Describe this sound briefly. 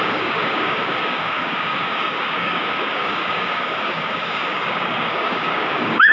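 Steady background hiss with a faint constant whine.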